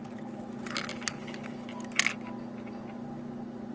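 A few faint clicks and rustles of small parts being handled inside an opened micro projector, over a steady low hum.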